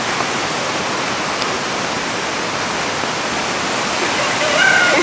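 Steady rain falling, an even rushing hiss, with a short high-pitched call near the end.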